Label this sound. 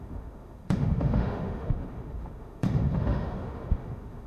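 fireworks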